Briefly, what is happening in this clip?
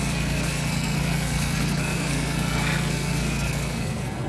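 Pressure washer running steadily, its high-pressure water jet hissing against stone steps.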